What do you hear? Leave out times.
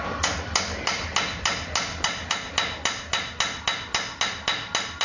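A hammer repeatedly strikes a small stainless steel punch held against the edge of a Dana 44 front axle spindle, driving it around the spindle to break it free of the steering knuckle.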